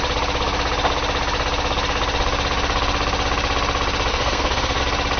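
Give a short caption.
Hotpoint front-loading washing machine running mid-cycle: a steady low hum with a whirring drone.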